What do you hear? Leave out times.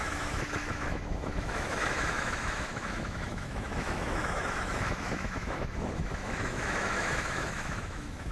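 Wind rushing over the microphone during a ski descent.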